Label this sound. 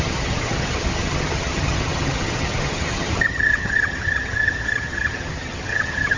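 woodpecker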